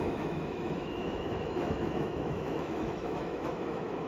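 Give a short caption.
R160 New York City subway train pulling out of the station. Its propulsion motors whine in steady tones that step upward in pitch as it accelerates, over the rumble of steel wheels on the rails.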